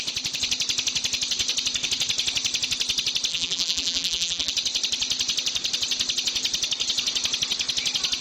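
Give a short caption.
Bar-winged prinia (ciblek) singing a continuous, rapid, high buzzing trill with no break.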